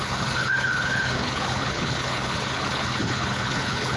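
Crane engine running steadily under load while it hoists a boat, a low even hum. A brief high wavering whistle sounds about a second in.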